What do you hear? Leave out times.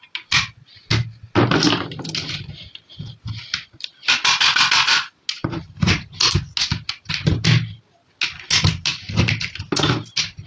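Rifle cartridges being pushed one by one into an AKM magazine: many metallic clicks with short rattles of the rounds and magazine, in uneven bursts.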